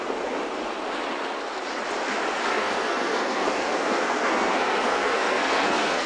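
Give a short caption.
Ocean surf: waves washing in and drawing back.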